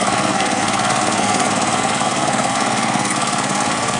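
Chinese D30 diesel engine of a paddy-field channel-digging machine running steadily under load, with an even throb. Over it is a dense hiss from the cutter churning and throwing wet mud.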